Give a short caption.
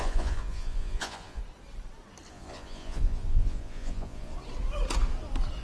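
Tennis ball struck by rackets during a rally on a clay court.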